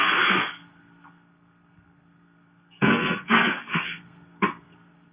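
A person coughing: one long cough at the start, then a run of several quick coughs about three seconds in and more near the end, over a faint steady hum.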